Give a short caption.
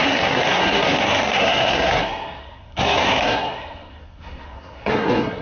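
Pneumatic impact wrench hammering on the hub of a Camso ATV track system.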